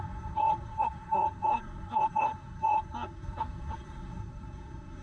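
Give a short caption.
Minelab CTX 3030 metal detector sounding a target.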